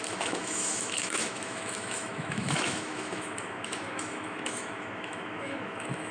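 Plastic packaging and cardboard rustling and crinkling as they are handled. Sharp crackles come about a second in and again about a second and a half later.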